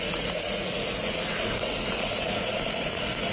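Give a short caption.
Small DC gear motors of a four-wheeled hobby robot car running steadily as it drives, a mechanical whir with a gear-train rattle.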